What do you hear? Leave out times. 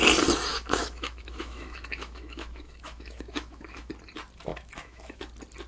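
Close-miked eating sounds of a person eating spicy beef tripe soup with rice, kimchi and raw onion: chewing and crunching.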